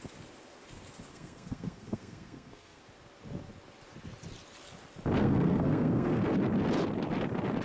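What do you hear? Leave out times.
Strong, gusty wind blasting the microphone in surges.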